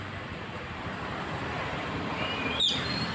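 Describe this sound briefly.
Oriental magpie-robin singing in repeated bursts of loud, sharp whistled phrases that bend up and down in pitch, with short pauses between the bursts.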